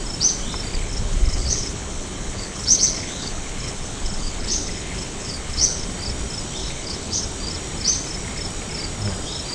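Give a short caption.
Outdoor ambience of a steady high insect drone.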